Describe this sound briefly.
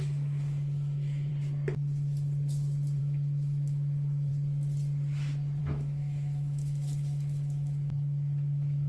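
A steady low hum, with a few sharp light clicks and taps from handling the pan and ingredients.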